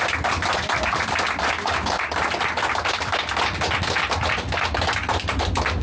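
A small group of people applauding: a dense run of hand claps that stops near the end.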